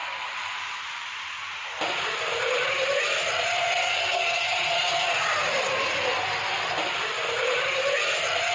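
Battery-powered toy locomotives running on plastic track: small electric motors whining and wheels running along the rails. The whine swells up and down in pitch every few seconds, and the sound jumps louder about one and a half seconds in.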